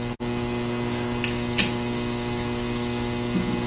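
Steady electrical mains hum with a few faint, short clicks, and a brief dropout about half a second in.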